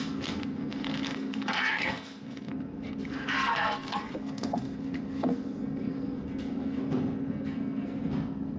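Small clicks, clinks and scrapes of hand tools and parts working on a MacBook Pro's aluminium top case, with two louder scrapes about two and four seconds in. A steady low hum runs underneath.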